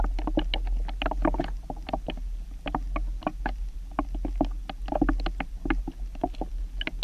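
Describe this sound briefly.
Water noise picked up through an underwater camera housing.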